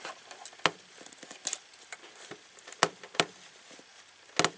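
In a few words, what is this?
soldering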